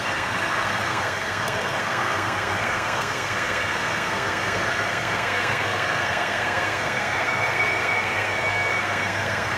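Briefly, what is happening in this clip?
Dyson vacuum cleaner running with its pet grooming brush attachment, a steady rush of suction air with a faint high whine, as it brushes and sucks at a cat's fur.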